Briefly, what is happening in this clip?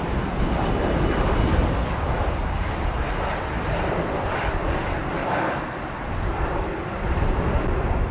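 Jet aircraft engines running loud as a jet goes by on the runway.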